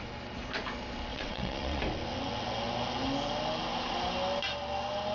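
Homemade electrostatic motor's clear acrylic vane rotor spinning with a steady whirring hiss, its faint hum slowly rising in pitch as it gains speed. Several sharp snaps sound through the whirr, most in the first half.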